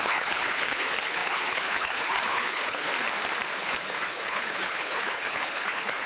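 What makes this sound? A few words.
applause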